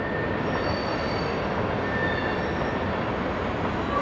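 Railway train rolling, a steady rumble with thin, high wheel squeals held for a second or so at a time.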